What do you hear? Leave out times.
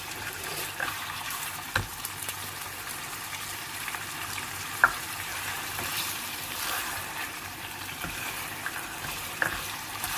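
Lamb pieces sizzling in hot oil in a frying pan while being browned with ginger-garlic paste and cumin, stirred with a spatula that scrapes and knocks against the pan now and then.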